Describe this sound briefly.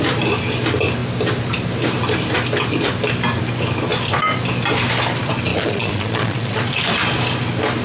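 Close-miked eating by hand: chewing, lip smacks and wet mouth clicks, many small irregular clicks with a few louder smacks, over a faint steady low hum.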